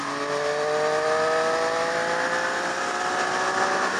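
Motorcycle engine pulling hard through one gear, its pitch rising steadily for about four seconds and easing off just before the end, over a steady rush of wind noise.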